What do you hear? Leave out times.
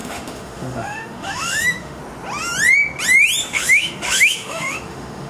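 Guinea pig squealing: a run of short, high calls, each rising sharply in pitch.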